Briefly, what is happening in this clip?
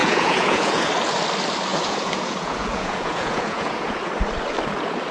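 Rushing water of a mountain stream, a steady rush that slowly grows fainter.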